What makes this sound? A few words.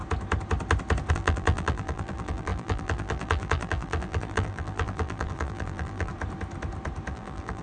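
keyboard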